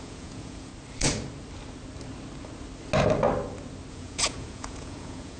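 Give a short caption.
Scissors snipping double-sided outdoor mounting tape and the tape being handled and pressed onto an aluminium scale.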